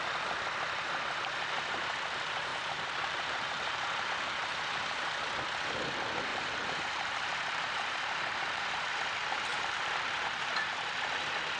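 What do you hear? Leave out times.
Ford 8210 tractor's six-cylinder diesel engine running steadily close by, loud and even.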